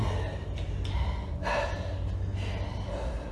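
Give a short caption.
Hard breathing while catching breath after exertion.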